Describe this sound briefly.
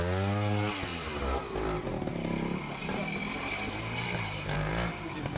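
Vintage trials motorcycle's engine revving hard as it climbs a section.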